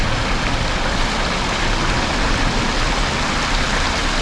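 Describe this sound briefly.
Steady rushing of a flowing stream, an even wash of water noise with no distinct splashes.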